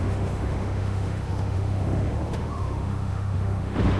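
Film sound of a rainy night: a steady low rumble under an even hiss of rain, with a faint rising tone past the middle.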